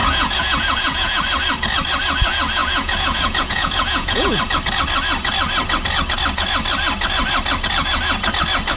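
Isuzu P'up's four-cylinder turbo diesel being cranked over by its starter, a fast, even chugging rhythm that starts suddenly and keeps going without the engine catching. It is running on parts-washer fluid through the injection pump after sitting for decades.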